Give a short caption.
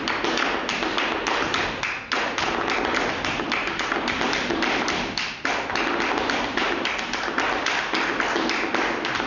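Flamenco zapateado.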